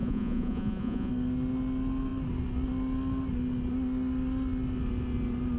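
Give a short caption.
Yamaha YZF-R6's inline-four engine at highway cruise, heard from the saddle, holding steady revs.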